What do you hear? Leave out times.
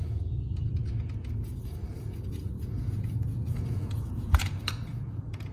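Small screwdriver tightening the screws of a metal strain-relief clamp on the back of a Deutsch HD connector, giving light metallic clicks and scrapes.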